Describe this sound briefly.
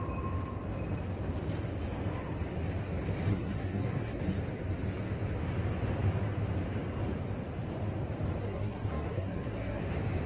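Freight train of autorack cars rolling past: a steady rumble of steel wheels on rail.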